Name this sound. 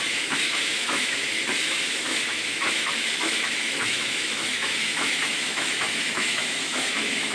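treadmill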